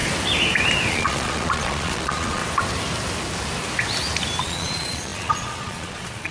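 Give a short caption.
Steady rain falling, with birds chirping over it now and then.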